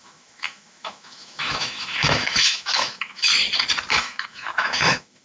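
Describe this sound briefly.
Cardstock being handled on a cutting mat.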